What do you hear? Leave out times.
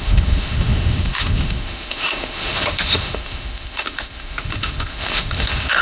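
Hand ice auger boring a hole in first ice: the blades grind and crunch through the ice, with sharp cracks and clicks scattered throughout.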